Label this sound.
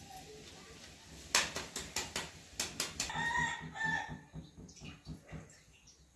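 rooster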